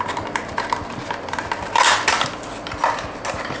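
Eye cream packaging being opened and handled: a run of light clicks and rustles, with a sharper click about two seconds in and another about a second later.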